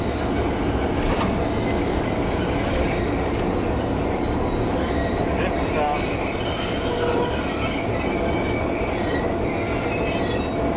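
Diesel locomotive's brake shoes squealing on the wheels as the air brakes are set, a steady high-pitched squeal lasting about eleven seconds over the steady rumble of the cab.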